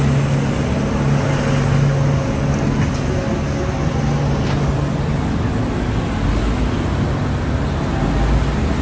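Street traffic. A vehicle engine idles with a steady low hum for about the first half, then general road rumble takes over, with a car passing close near the end.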